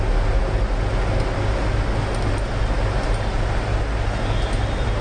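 Steady low rumble of background machine or room noise, with a few faint, short clicks scattered through it.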